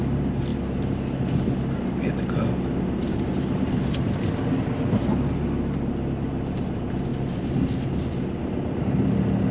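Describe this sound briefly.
Car engine running at low revs, heard from inside the cabin as a steady low hum while the car creeps slowly.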